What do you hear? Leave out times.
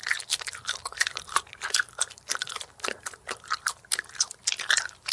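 Bubble gum being chewed.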